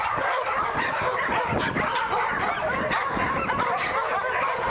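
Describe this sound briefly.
Many kennelled dogs barking and yelping over one another, continuously and without a pause.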